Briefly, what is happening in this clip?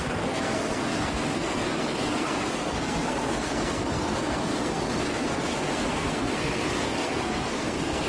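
Water rushing and churning in a lock chamber as it is let through the sluices to bring the levels equal: a steady rushing noise of turbulent water.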